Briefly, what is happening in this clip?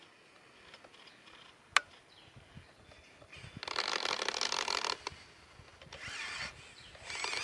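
Small electric gear motors of a homemade cardboard RC tank running, with a whine that wavers in pitch.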